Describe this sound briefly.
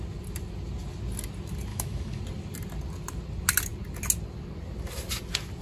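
Small scattered clicks and ticks from the moving parts of a diecast toy garbage truck being worked by hand, over a steady low background rumble.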